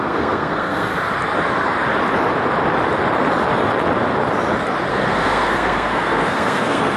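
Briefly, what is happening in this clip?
Steady rushing noise while riding a bicycle along a city street: wind on the microphone mixed with the sound of road traffic.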